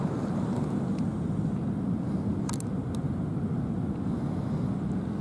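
Steady low outdoor rumble with a few short, sharp clicks about halfway through.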